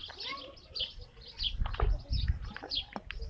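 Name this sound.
bird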